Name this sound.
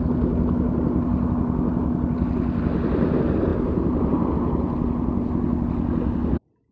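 engine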